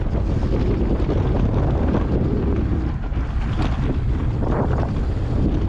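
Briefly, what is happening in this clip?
Wind buffeting the microphone over the steady rumble of a mountain bike's knobby tyres rolling down a dirt singletrack, with a few brief rattles as the bike goes over bumps.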